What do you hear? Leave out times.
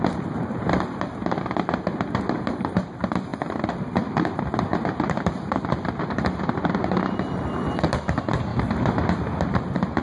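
Fireworks display.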